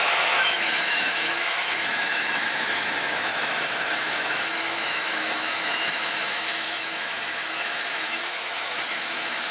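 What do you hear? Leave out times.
Table-mounted circular saw ripping a pine board.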